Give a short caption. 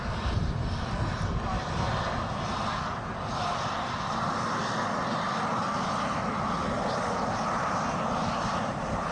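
Miniature jet turbines of a giant-scale RC Avro Vulcan model running on the ground: a steady rushing whine.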